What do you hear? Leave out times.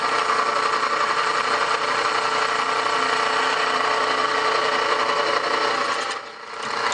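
Drill press running steadily with its bit cutting through a 1095 and 15N20 steel knife tang. The hardened tang has been softened by spheroidizing with heat, so the bit cuts and throws chips instead of skating.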